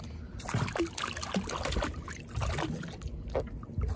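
Irregular splashing and slapping of water as a large hooked pufferfish thrashes at the sea surface beside the boat.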